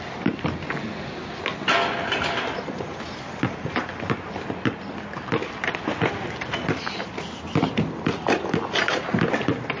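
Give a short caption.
Basketball being dribbled on an asphalt court: a long run of sharp, irregularly spaced bounces.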